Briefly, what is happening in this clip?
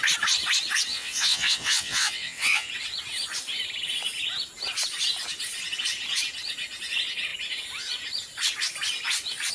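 A dense, noisy chorus of many small songbirds chirping and calling over one another, with a couple of louder sweeping whistles standing out. It is a bird-trapping lure call, a 'ribut' (commotion) mix made to draw nearby birds in.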